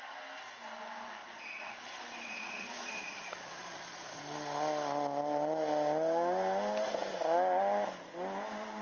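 Rally car engine under hard load as the car approaches and passes close by. The revs rise and fall several times through gear changes, and it is loudest during the pass.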